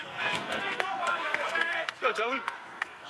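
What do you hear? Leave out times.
Overlapping shouts and calls from rugby players and touchline spectators.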